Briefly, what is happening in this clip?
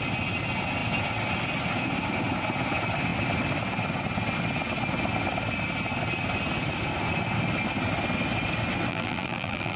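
Erickson S-64 Air-Crane firefighting helicopter running at hover power, its twin turbine engines and rotors making a loud, steady din with a high turbine whine on top, as it draws water through its snorkel hose to refill its tank.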